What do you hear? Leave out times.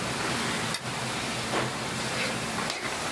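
Red-pepper-marinated meat and onions sizzling in a large wok while being stirred and turned with a metal utensil, which clicks and scrapes against the pan over a steady frying hiss.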